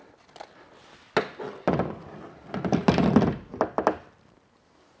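Sharp clicks from the pack's compression-strap buckles being undone, then knocks and rustling as a bow is lifted off the pack and laid on a wooden workbench.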